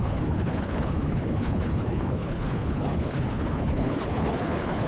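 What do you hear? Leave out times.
Whitewater rapids rushing steadily, heard close from a kayak running them, with water splashing over the boat.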